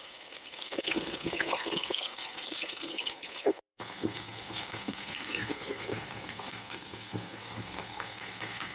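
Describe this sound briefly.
Sandpaper rubbed by hand back and forth over a steel axe head, a faint scratchy rasping that comes and goes with the strokes.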